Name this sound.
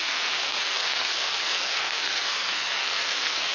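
rain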